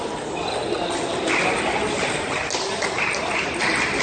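Table tennis ball clicking off the table and the bats in a rally: a few sharp ticks about half a second apart in the second half, over a murmur of voices.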